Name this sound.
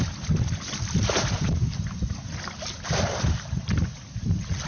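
water splashing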